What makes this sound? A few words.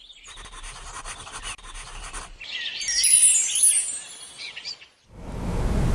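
pencil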